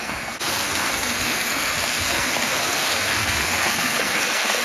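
Small waterfall pouring down a rock face into a lake: a steady rush and splash of falling water, a little louder from about half a second in.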